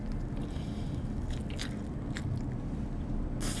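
A person biting into and chewing a cheese-filled toast sandwich, with a few short crackles in the middle and a louder burst of mouth noise near the end.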